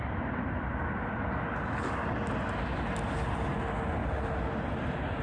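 Steady outdoor background noise with a low rumble, a faint hum through the middle and a few brief soft clicks.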